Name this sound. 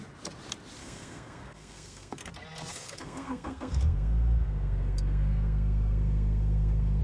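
car engine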